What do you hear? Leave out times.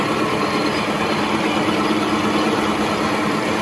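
XY-OQ-7000K two-colour napkin paper making machine running at speed: a steady mechanical whir with a continuous hum.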